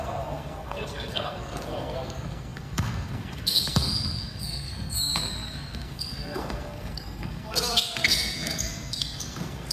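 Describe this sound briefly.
Basketball game on a hardwood gym floor: the ball bouncing in repeated sharp knocks, with short high squeaks of shoes on the court and players' voices calling out, all echoing in a large hall.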